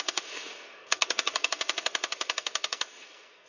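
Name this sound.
machine gun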